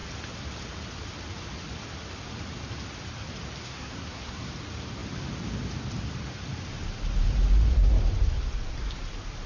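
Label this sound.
thunderstorm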